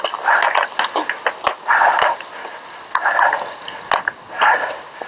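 Cyclocross bike rattling over rough grass: irregular sharp knocks and clicks from the bike, with short rushes of noise about every second.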